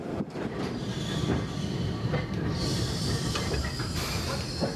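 Electric tram running along street track: a steady rumble of motors and wheels with occasional clicks over rail joints. About three seconds in, a high wheel squeal sets in and holds.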